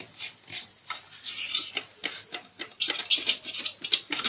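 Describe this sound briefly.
Plastic trigger spray bottle clicking as its trigger is pumped over and over, with a few short weak spurts: the egg-and-milk glaze is too thick to pass through the nozzle.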